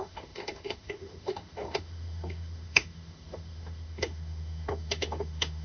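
Irregular light metallic clicks and ticks of a hand tool turning a threaded end cap down into the trim cylinder of a Yamaha 115 hp outboard's power trim unit, as the cap is screwed in toward bottoming out. A low steady hum comes in about one and a half seconds in.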